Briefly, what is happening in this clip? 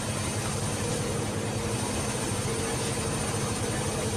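Electrolux EWF85761 front-loading washing machine running, its drum turning with water and wet laundry inside, with a steady motor hum over the churning.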